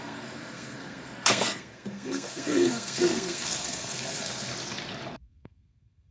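A kitchen tap turned on about a second in, water gushing into a stainless steel bowl in the sink. The rush cuts off suddenly near the end. Before it there is a steady background hum.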